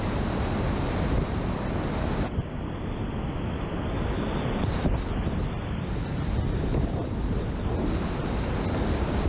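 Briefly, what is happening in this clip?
Whitewater rapids rushing loudly and steadily around a kayak, heard close up, with water and wind buffeting the camera microphone.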